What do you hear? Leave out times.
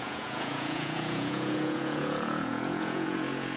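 Diesel engine of a large box truck pulling slowly across a railway level crossing.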